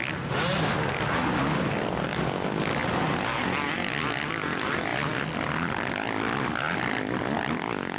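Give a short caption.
Motocross bike engines running hard, revving up and falling off as the bikes race past on the dirt track.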